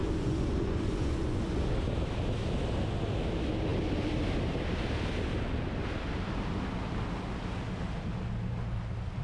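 A boat running at speed: wind buffeting the microphone over the rush of water along the hull, with a steady engine tone underneath for the first couple of seconds. A sharp click near the end.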